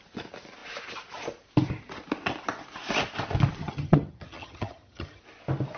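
Cardboard and paper rustling and sliding as printed items are pulled out of a cardboard mailer and handled, with a few knocks as things are set down on the table.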